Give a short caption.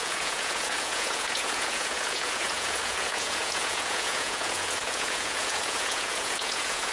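Steady rain falling on a car's windshield and roof, heard from inside the car: an even hiss with a single sharper drop tick now and then.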